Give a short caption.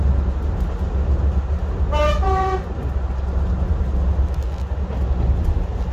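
Class 121 diesel railcar running steadily, a low rumble of engine and wheels heard from inside the driver's cab.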